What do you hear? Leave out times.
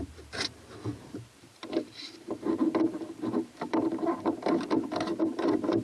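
Socket ratchet clicking in quick, irregular strokes as a nut is worked onto a through-hull mounting bolt for a bow-mount trolling motor.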